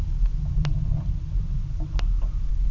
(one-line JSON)
{"title": "Vyzuonos, Lithuania, electric fencing", "date": "2017-08-06 17:40:00", "description": "4 channels recording at the electric fencing system. surrounding soundscape and clicks and drones caoptured by contact microphones", "latitude": "55.57", "longitude": "25.51", "altitude": "94", "timezone": "Europe/Vilnius"}